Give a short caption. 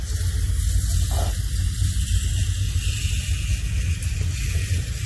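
Masking tape being peeled slowly off watercolor paper, a very faint steady hiss.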